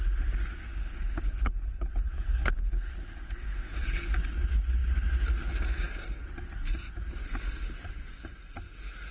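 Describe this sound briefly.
Snowboard sliding and scraping over packed snow, with a steady low rumble of wind on the pole-mounted camera's microphone and a few sharp clicks.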